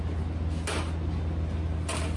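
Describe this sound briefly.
Metal baking trays clanking and sliding as they are moved between a convection oven and a stainless steel rack.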